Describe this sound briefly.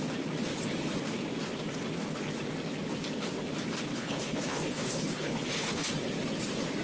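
Coconut palm leaflets rustling and crackling as they are folded and woven by hand: irregular crisp crackles over a steady hiss.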